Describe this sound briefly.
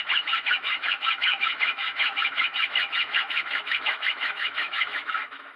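Hand hacksaw cutting a workpiece clamped in a vise.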